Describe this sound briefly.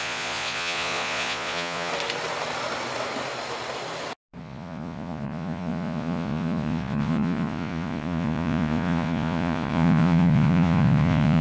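A steady hiss.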